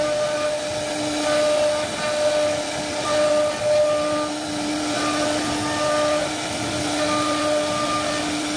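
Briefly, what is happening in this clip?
CNC router spindle running as its bit carves grooves into an MDF board: a steady whine over a hiss of cutting.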